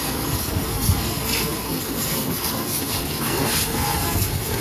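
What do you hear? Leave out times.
High-pressure water jet from a pressure-washer wand spraying a muddy tractor's rear wheel, hitch linkage and fender: a steady hissing spray of water spattering on metal and tyre rubber.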